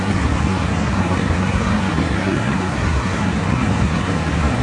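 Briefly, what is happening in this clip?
Steady roar inside an aircraft in flight: engine and airflow noise with a low, even hum underneath, unchanging throughout.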